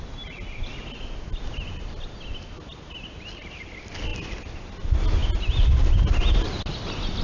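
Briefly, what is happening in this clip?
Birds singing in woodland.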